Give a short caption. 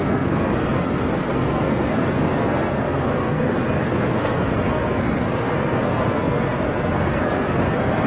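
Heavy diesel truck engine idling: a steady, loud low rumble with a constant engine tone.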